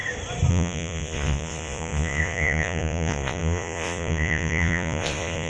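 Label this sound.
bird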